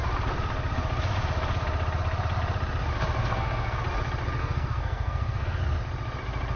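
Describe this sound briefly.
Motor vehicle running steadily along a road, with a heavy low rumble underneath.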